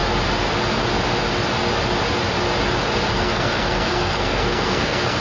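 A steady, even rushing noise with a faint steady hum, and two light clicks near the end.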